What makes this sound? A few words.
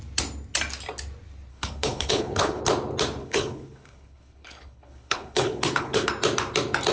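screwdriver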